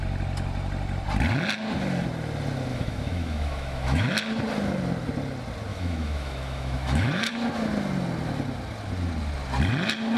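C7 Corvette's 6.2-litre LT1 V8 idling, then revved four times, about every three seconds. Each rev climbs quickly and dies back slowly to idle.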